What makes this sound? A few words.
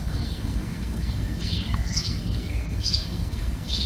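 bird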